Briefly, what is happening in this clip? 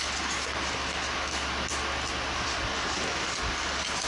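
Origami paper being folded and creased by hand: a few short crinkles and taps of the paper.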